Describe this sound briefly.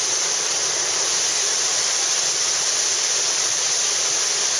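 Loud, steady rush of whitewater rapids: churning river water through a class-rapid drop, with no let-up.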